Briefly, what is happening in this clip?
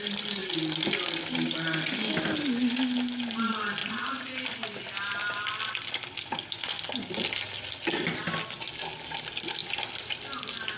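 Eggs frying in hot oil in a nonstick pan: a steady crackling sizzle with many small spattering pops.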